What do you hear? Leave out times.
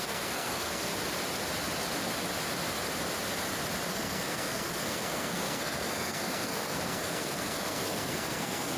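Mountain stream rushing over granite bedrock in small cascades.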